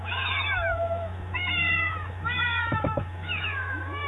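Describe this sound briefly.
Cats meowing in a cat video played back through a small speaker: many short meows, one after another, rising and falling in pitch, over a steady low hum.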